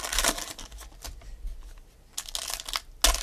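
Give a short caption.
2016 Panini Select football card-pack wrappers being torn open and crinkled by hand.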